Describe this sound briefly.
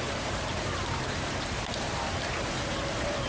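Steady rain falling, with scattered single drops ticking sharply on a hard surface.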